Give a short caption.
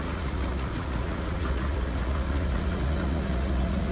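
Engine of a tracked amphibious vehicle running steadily as it drives through water, a low even hum that grows slightly louder.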